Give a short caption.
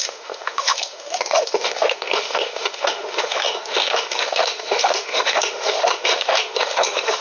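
Close-miked eating sounds.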